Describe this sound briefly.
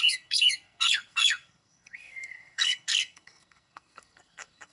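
Common myna calling.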